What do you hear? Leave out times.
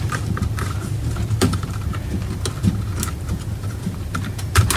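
Small plastic clicks and taps of hands unplugging cable connectors and handling parts inside an opened HP EliteBook 840 G3 laptop.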